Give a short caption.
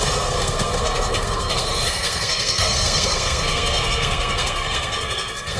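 A horse galloping, its hooves pounding steadily.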